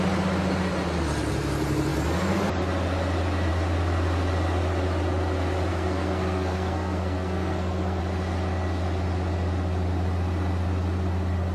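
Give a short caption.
Large Caterpillar tracked excavator's diesel engine working under load as the machine crawls and swings its boom.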